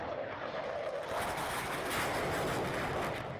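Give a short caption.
Jet noise from the MiG-29UB's twin Klimov RD-33 turbofans as it flies a go-around pass.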